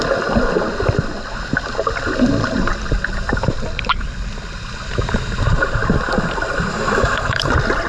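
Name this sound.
water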